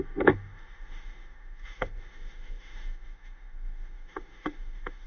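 Scattered clicks and knocks of gear being handled under the head of an ambulance gurney, two of them louder right at the start, over a low steady hum.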